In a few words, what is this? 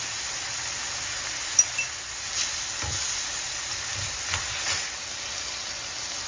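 frying food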